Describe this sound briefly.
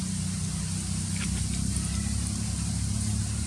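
Steady low motor rumble, like an engine idling, running evenly throughout.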